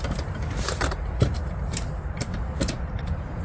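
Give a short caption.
Irregular small clicks and taps of a screwdriver, wires and a plastic lamp holder being handled as the black and white wires are fastened under the fixture's terminal screws, over a steady low background rumble.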